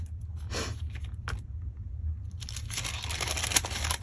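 Paper rustling and crinkling as a translucent paper envelope and small paper labels are handled: a brief rustle about a second in, then a longer, denser stretch of crinkling with small clicks from about three seconds in.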